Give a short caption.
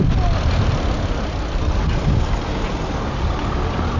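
Road traffic noise.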